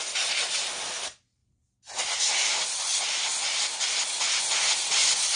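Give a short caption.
Compressed-air blow nozzle hissing as it blows dust out of the inside of an opened DLP projector. It goes in three blasts.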